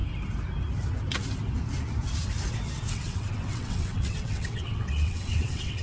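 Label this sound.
bird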